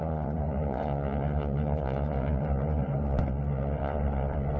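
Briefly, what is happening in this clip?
Piston-engined warbird flying low past, its propeller engine drone sliding down in pitch as it goes by and swelling again later.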